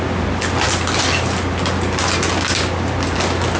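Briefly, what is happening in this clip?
Bag of potato chips being torn open and handled.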